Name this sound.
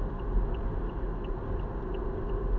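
turn signal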